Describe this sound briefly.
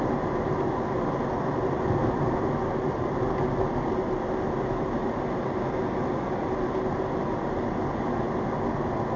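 Steady road and engine noise inside a moving car's cabin, with a faint steady hum.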